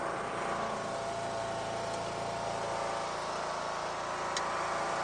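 Riding lawn mower engine running steadily while it mows and collects leaves, heard close up from the driver's seat.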